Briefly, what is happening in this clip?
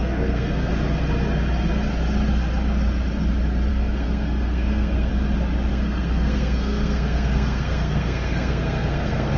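Landini Rex 3-080F tractor's diesel engine idling steadily, a low even drone with no change in speed.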